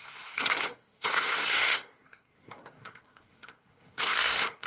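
Cordless impact driver running in and hammering on the valve cover bolts of a Briggs & Stratton engine. It goes in four short bursts, two about a second in and two near the end, each under a second, kept brief so as not to overtighten and break the bolts.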